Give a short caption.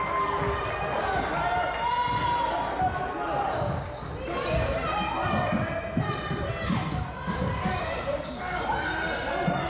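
Basketball bouncing on a hardwood gym floor, with players' and spectators' voices echoing in a large gym.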